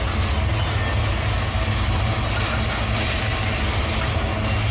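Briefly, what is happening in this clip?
Loaded iron-ore gondola wagons of a freight train rolling past on the rails: a steady low rumble of wheels and cars.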